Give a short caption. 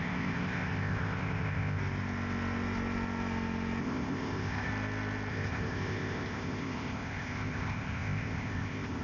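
Onboard sound of an Aprilia RSV-R's V-twin engine at speed on track. Revs rise under acceleration and fall away when the throttle is shut for the corners, several times over, with a steady rush of wind and road noise.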